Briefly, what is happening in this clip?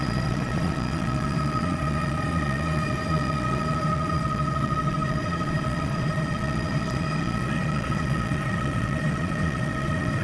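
Bell 206 Jet Ranger helicopter heard from inside the cabin as it lifts off and climbs away: a steady, loud drone of Allison 250 turboshaft and rotor, with a high turbine whine over a deep low rumble.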